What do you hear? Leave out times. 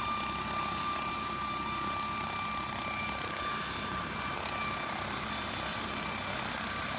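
MD 902 Explorer air ambulance helicopter running on the ground with its rotors turning before take-off: a steady high turbine whine over constant rotor noise.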